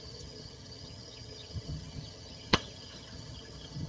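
A single sharp crack about two and a half seconds in, the distant shot that signals a retriever mark, over a steady high insect drone.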